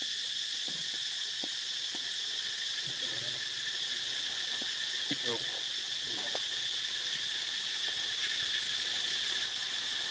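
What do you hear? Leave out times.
A steady, high-pitched insect chorus drones without a break.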